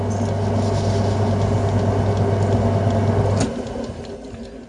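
Small bench metal lathe switched on with a click, its motor and spindle running with a steady hum while it takes a thread-cutting pass. About three and a half seconds in it is switched off with a click and runs down.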